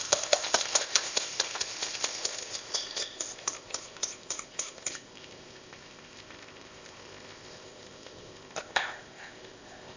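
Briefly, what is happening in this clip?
Eggs beaten with a fork in a stainless steel bowl.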